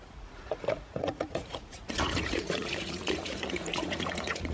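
Fuel poured from a can through a metal funnel into a paramotor's tank, splashing steadily from about two seconds in, after a few knocks as the can is handled.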